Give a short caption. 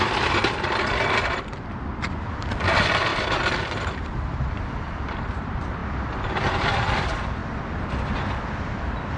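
Hand-tool work on a car's rear end: three bursts of ratcheting and scraping.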